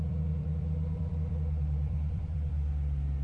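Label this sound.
car engine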